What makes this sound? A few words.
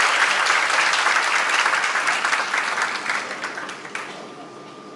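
applause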